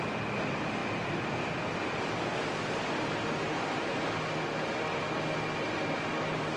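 Rushing water of a mountain stream: a steady, dense wash of water noise.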